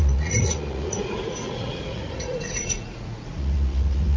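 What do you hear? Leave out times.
Steel cylinder-head bolts for a Suzuki Brezza 1.3-litre diesel engine clinking together in the hand and against the cylinder head as they are set into their holes.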